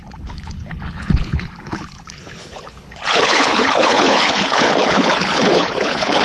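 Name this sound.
swimming splashes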